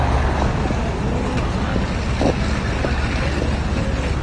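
Street ambience: a steady low traffic rumble with faint chatter of passers-by.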